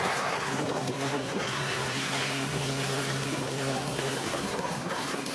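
Small two-bladed light helicopter hovering low and turning on the spot under pedal input. Its rotor and engine give a steady drone with a constant low hum.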